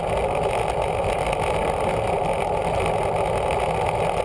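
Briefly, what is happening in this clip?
Steady rush of wind over the microphone of a camera mounted on a road bicycle moving at about 20 to 30 mph.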